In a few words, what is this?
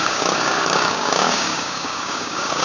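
ATV engine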